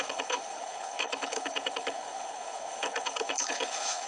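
Rapid light clicks in three short bursts, about ten clicks a second, a second or so apart, over a faint steady hiss.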